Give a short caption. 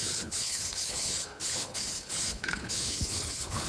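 Aerosol can of satin black trim paint spraying a light mist, a loud hiss that stops and restarts many times in short breaks.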